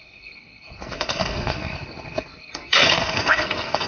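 A bulbul's wings flapping at a bamboo trap cage, in rough flutters from about a second in and a sudden loud burst of flapping near three seconds. A steady high insect drone sounds underneath.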